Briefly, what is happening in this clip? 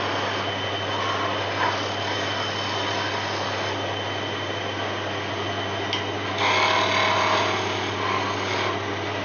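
Wood lathe running with a steady low motor hum while a wide chisel cuts a spinning wooden spindle: a continuous scraping, rasping sound of the blade shaving the wood.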